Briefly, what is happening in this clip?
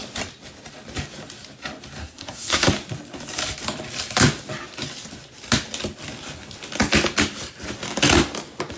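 Cardboard shipping box being opened by hand: packing tape tearing off and stiff cardboard flaps being pulled back and handled, with irregular sharp knocks and crinkling.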